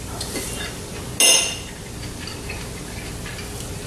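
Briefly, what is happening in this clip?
Forks and knives clinking and scraping against dinner plates: about a dozen short, irregular clinks, a few with a brief ringing tone.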